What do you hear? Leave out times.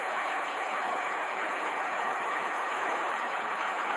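Honda Hornet 250 motorcycle riding at a steady speed, heard from on the bike: an even rushing noise with a faint, level engine note that holds the same pitch throughout.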